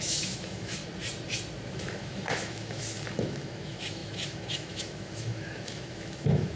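Carom billiard shot being played: a few faint clicks of cue and balls, with one sharper knock near the end, over soft rustling in the hall.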